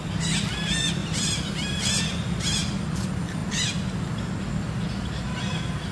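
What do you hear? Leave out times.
Birds chirping.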